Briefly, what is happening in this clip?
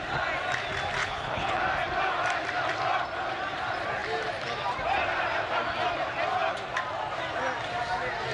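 A large crowd of street protesters shouting, many voices at once, loud and continuous.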